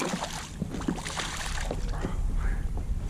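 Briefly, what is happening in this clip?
A hooked redfish splashing at the surface beside a kayak, with irregular knocks and rattles of gear against the plastic hull.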